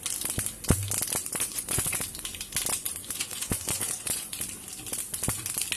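Mustard and cumin seeds frying in hot oil in a pan: a steady high sizzle with many small, quick crackling pops as the seeds splutter.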